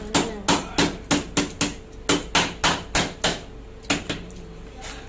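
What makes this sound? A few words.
knocking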